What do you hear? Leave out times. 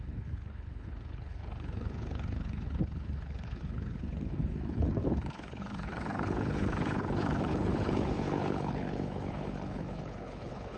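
Heavy-lift CH-53-type military helicopter flying past.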